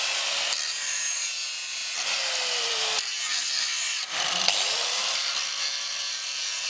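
Small handheld grinder with an abrasive disc grinding the steel wheel-arch lip of a car fender down to bare metal, a continuous hissing grind. Its motor pitch sags as the disc is pressed in, drops briefly about halfway through, then climbs back up.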